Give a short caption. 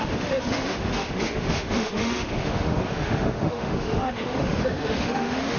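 Dirt bike engine revving up and falling back again and again while being ridden, with other dirt bikes running alongside.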